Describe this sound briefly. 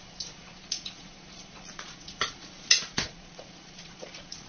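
Scattered clicks, taps and light clatter of a meal at a table: utensils and hands against plastic bowls and food containers, and food packets being handled.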